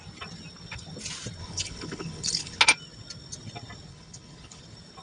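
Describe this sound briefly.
A wooden spoon stirring tomato sauce in a stainless steel pot: faint scraping and small ticks.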